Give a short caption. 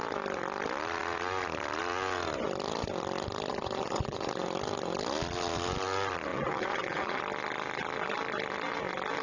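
Miniature internal-combustion engine of an RC crawler car running and revving up and down over and over.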